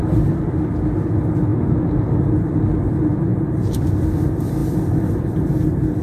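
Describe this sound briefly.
Steady road and engine noise heard from inside a moving car, a low even rumble.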